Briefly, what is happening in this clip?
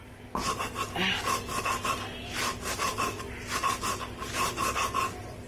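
A hand stone grinding salt with green chilli, red chilli and cumin on a flat grinding slab (sil-batta): rhythmic back-and-forth rubbing strokes of stone on stone through the gritty spice mix, with a couple of sharp knocks.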